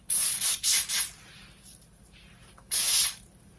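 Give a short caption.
Ebin lace melting spray misted onto a lace wig's hairline in about eight short hissing sprays, bunched in quick twos and threes.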